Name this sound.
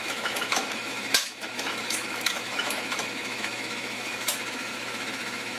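typecasting machine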